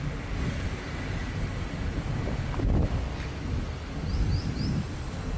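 Steady low rumble of wind on the microphone and road traffic on the bridge overhead. About halfway through comes one loud thump, and shortly after it three short high chirps.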